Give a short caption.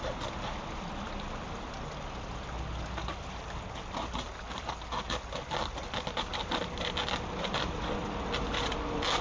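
Brook water running steadily over a small blocked waterfall.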